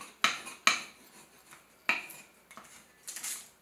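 Large wooden spoon rubbed over packing tape on a wooden tabletop, burnishing the tape down onto a printed image for a tape transfer: a few sharp knocks and scrapes as the spoon strokes, then a longer rasping rub near the end.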